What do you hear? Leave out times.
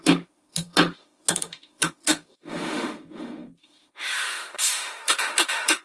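Small magnetic balls clicking and snapping together as rows and blocks of them are pressed into place, in bursts of rapid sharp clicks separated by short pauses.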